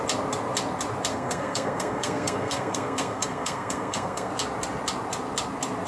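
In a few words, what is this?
kitchen timer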